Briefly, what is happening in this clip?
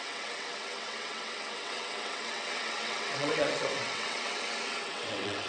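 Steady static hiss from a ghost-box device used to let spirits speak.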